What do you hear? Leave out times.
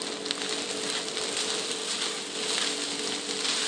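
Basmati rice and vegetables frying in a wok, a steady sizzling hiss while being stirred and tossed with a wooden spatula, with a faint steady low hum underneath.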